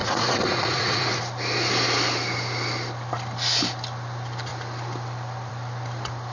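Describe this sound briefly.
Fingers handling and turning a small model starship.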